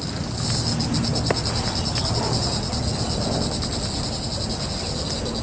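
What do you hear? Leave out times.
Cicadas buzzing in the trees.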